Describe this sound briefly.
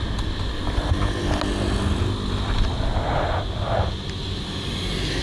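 Motor scooter's small engine running at low speed as it rolls to a stop.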